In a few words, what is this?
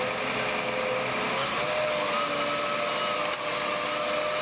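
felling crane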